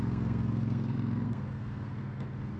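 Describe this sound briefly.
Rush of river water.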